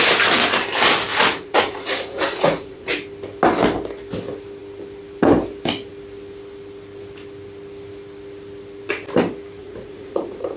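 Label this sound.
plastic bag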